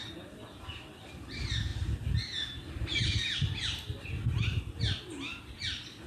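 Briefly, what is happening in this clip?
Several birds chirping and squawking in quick, short falling notes.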